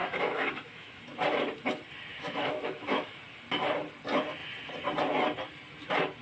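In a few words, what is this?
spoon stirring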